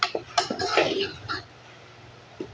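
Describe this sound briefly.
Spoon stirring ground beef in an aluminium pot, knocking and scraping against the pot in sharp irregular clatters.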